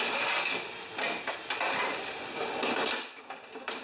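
Walk-behind lawn mower rolled and lifted onto a wooden platform cart: a string of clunks and rattles as its wheels and deck knock on the boards, with a sharper knock about three seconds in.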